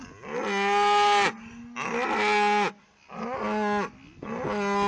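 Holstein-Friesian dairy cows mooing loudly: four long calls, one after another.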